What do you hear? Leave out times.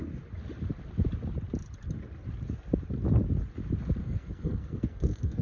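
Wind buffeting the microphone in irregular low gusts and rumbles, over open sea.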